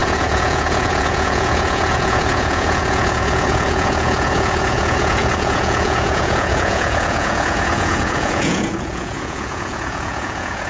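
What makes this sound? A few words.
truck engine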